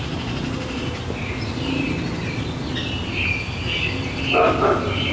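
Songbirds chirping, a run of short high chirps repeating over a low background hush, with one brief, louder, lower sound about four and a half seconds in.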